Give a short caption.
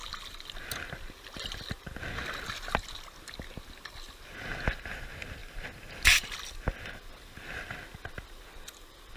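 A shallow, rocky river rushing and gurgling.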